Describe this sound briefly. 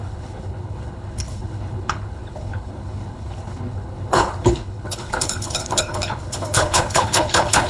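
Wire whisk beating eggs in a glass bowl, its wires clinking against the glass.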